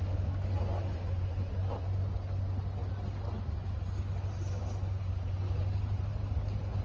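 Car engines idling and rolling slowly past at close range, a steady low rumble.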